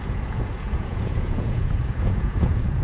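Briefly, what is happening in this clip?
Wind rumbling on the microphone of a bicycle-mounted camera while riding, with the sound of road traffic under it.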